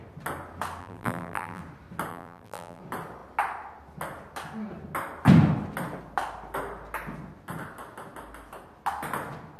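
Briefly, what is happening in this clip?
Table tennis rally.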